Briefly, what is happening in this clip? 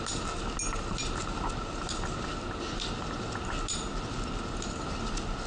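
Wheelchair rolling along a concrete station platform, its frame and casters rattling with irregular sharp clicks and clinks, over a steady high hum.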